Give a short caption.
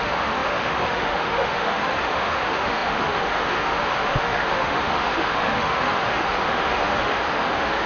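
Steady rushing of water in an underground cave stream.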